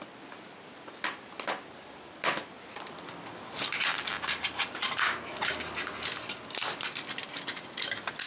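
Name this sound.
cordless drill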